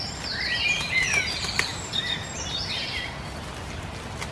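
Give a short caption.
Songbirds chirping and singing in quick, repeated phrases, coming in three spells, over a steady outdoor background hum.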